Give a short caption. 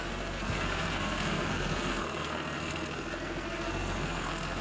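Truck engine sound running steadily.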